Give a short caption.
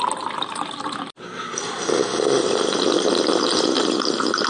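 Coffee being poured from a glass carafe into a ceramic mug, a thin steady trickle.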